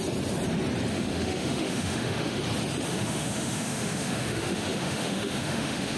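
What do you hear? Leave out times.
Passenger coaches of an express train rolling past close by, a steady rumble and rattle of wheels on rails.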